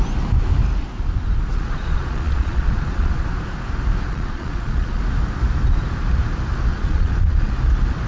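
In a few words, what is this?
insect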